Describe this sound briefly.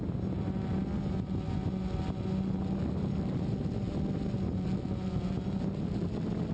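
Drone's electric motors and propellers humming steadily, heard from the camera on board.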